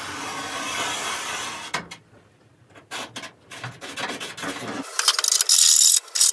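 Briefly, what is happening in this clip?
Thin steel repair panel being cut.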